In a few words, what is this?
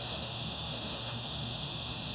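insects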